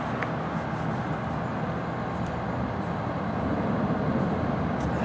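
Steady city street traffic: a low rumble of cars on the road, growing a little louder after the middle, with one sharp click near the end.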